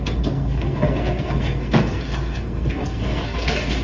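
Light kitchen clatter: scattered soft knocks and clicks of things being handled and set down, over a low steady hum.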